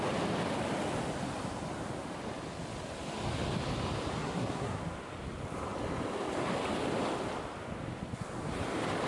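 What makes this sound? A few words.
ocean waves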